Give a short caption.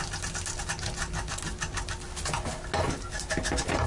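Scattered light clicks, taps and scrapes of metal tool parts being handled and fitted together on a wooden workbench: an ice auger's steel shaft and a red angle-grinder gearbox being joined and pinned.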